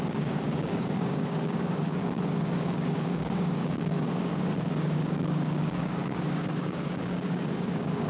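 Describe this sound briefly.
Car engine droning steadily at highway cruising speed, with tyre and wind noise, heard from inside the cabin.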